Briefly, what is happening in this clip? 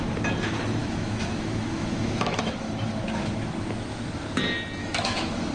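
Commercial kitchen sound: a steady low ventilation hum with scattered knocks and clinks of pans and utensils.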